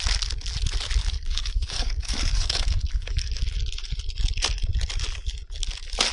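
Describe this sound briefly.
Plastic mailing package crinkling and ripping as a knife cuts and tears it open, a quick irregular series of rustles and rips, over a steady low rumble.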